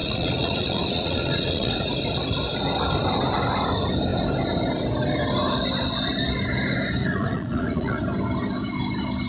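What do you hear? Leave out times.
Pneumatic vacuum oil extractor drawing used engine oil up its hose into its clear measuring chamber: a steady hiss with a rapid crackling of oil and air being sucked through.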